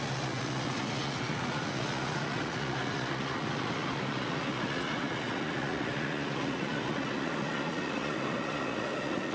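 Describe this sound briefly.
Metra commuter train going by at close range: a diesel locomotive's engine drones steadily and its bilevel passenger cars' wheels rumble on the rails, with a faint high wheel squeal early on.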